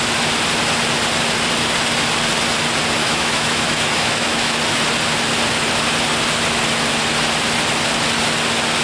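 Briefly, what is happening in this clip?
Steady rushing noise of an aircraft in flight, with a constant low hum underneath that stays even throughout.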